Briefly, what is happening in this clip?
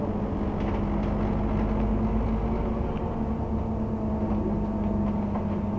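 Scania OmniCity double-decker bus under way, heard from inside its lower deck: the engine and drivetrain drone steadily, with a faint whine that drifts up and down in pitch and a few light clicks and rattles.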